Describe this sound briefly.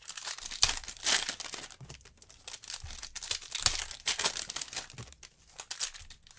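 Foil wrappers of 2015 Panini Prizm football card packs being torn open and crinkled by hand: a continuous run of short, irregular rustling and tearing bursts.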